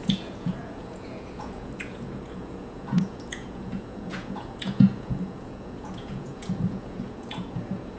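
A lemon squeezed by hand over a glass bowl of seafood boil sauce, with fingers working in the sauce: scattered small wet squishes, drips and clicks, a few of them louder, one a little past the middle.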